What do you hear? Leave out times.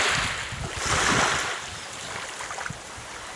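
Small waves of a calm sea lapping and washing under a wooden pier.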